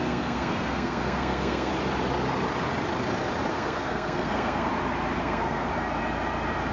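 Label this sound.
siren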